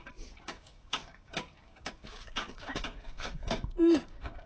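Trabant 601's air-cooled two-stroke twin being cranked by the starter, turning over in an even rhythm of about two strokes a second without catching, now turning the right way round after a Wartburg starter had spun it backwards.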